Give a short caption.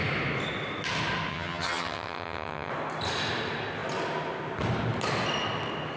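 Badminton rackets striking the shuttlecock in rallies.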